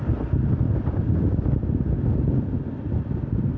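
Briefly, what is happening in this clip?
Motorcycle under way at low speed, its engine running under heavy wind buffeting on the microphone, a low, fluttering rumble.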